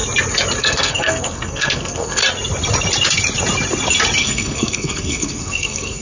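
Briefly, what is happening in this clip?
Footsteps and dogs' paws on a gravel path.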